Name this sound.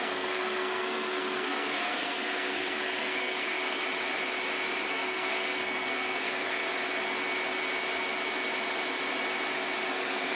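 shop vacuum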